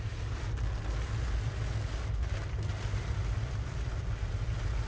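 Heavy downpour drumming on a car's roof and windshield, heard from inside the cabin: a steady deep rumble under an even hiss.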